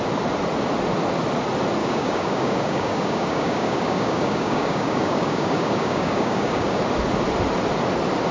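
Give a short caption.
Mountain river rushing over rocks in a gorge below, a steady even roar of white water.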